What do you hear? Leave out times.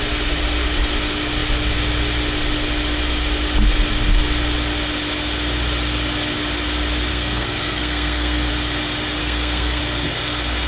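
Creality Ender 2 Pro 3D printer auto-homing.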